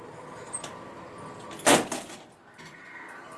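Sliding doors of a Dover hydraulic elevator reopening after the door safety edge is pushed, with a single loud clunk from the doors about halfway through over a steady hum, then a faint whine from the door operator.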